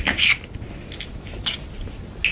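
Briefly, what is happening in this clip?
A German Shepherd and a Shih Tzu mouthing and play-biting each other on bedding.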